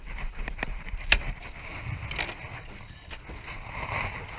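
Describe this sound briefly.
Handling noise aboard a small aluminium boat: scattered knocks and rustling over a steady low rumble.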